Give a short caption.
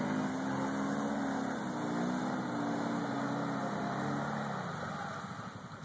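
Kawasaki 750 ATV's engine revving hard, its pitch rising and falling, as the quad is towed and driven out of a deep mud hole.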